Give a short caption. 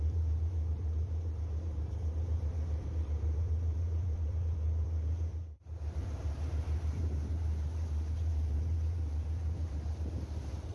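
Passenger ferry's engine running with a steady low hum, under a wash of wind and water noise.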